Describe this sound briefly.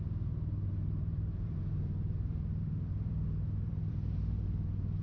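A motorboat's twin engines running steadily under way, a constant low drone, with wind and water rushing past the hull.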